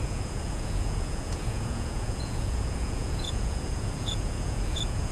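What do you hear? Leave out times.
Night-time outdoor ambience through a trail camera's microphone: a steady hiss and faint high whine.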